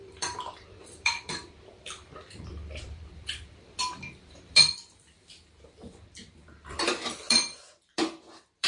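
Metal spoons and chopsticks clinking and scraping against ceramic bowls while two people eat soup: scattered light clinks, coming thicker about three quarters of the way in and again at the very end.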